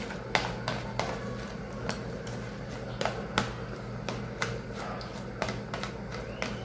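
Fork mashing boiled potatoes in a plastic tub: irregular taps and clicks of the fork pressing down against the tub, roughly one or two a second.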